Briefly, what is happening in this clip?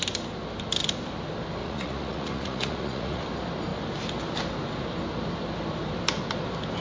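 Hand ratchet clicking in short, scattered runs as the cam sprocket bolts on a Mopar 440 big-block are run down snug, over the steady hum of an air conditioner.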